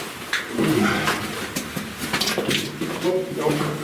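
Footsteps on the rock floor of a narrow mine tunnel, a few sharp irregular steps, with brief indistinct talk about a second in and again near the end.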